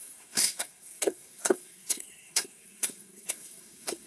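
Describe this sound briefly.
Small hatchet chopping the spiky rind off a raw jackfruit.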